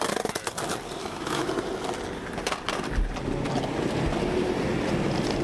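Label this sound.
skateboard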